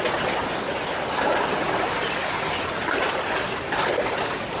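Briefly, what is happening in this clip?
Steady wash of harbour water.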